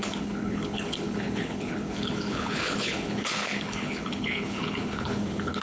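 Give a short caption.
Close-miked eating of sauce-covered snow crab legs: irregular sharp cracks and snaps of shell being broken by hand, with wet squishing, sucking and chewing. A steady low hum runs underneath.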